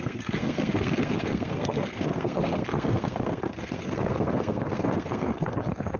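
Water splashing and sloshing in a mesh keep net as it is dipped and moved in a pond, with wind buffeting the microphone. The sound cuts out completely for a moment near the end.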